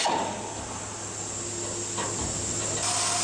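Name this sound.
air drill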